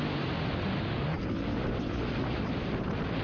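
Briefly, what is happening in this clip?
Dirt bike engine heard on board as it pulls away from a stop and accelerates, its pitch climbing and dropping again several times through the gear changes.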